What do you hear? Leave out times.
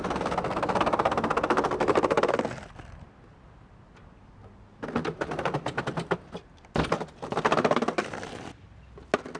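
Skateboard wheels rolling across the slatted wooden ramps of a bike track, making a fast run of clacks as they cross plank after plank.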